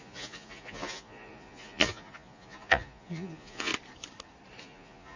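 Wooden sticks of eulachon knocking and clacking against the wooden poles of a smokehouse drying rack as they are shifted into place: a few separate sharp knocks, the loudest about two and three seconds in, another near four.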